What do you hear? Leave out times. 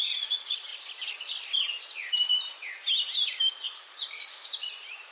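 Birdsong ambience.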